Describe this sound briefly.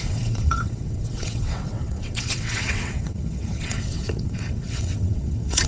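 Scattered clicks and rustles of a worn driveshaft center support and its bearing being handled.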